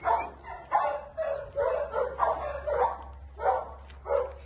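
A dog barking repeatedly, about one bark every half second.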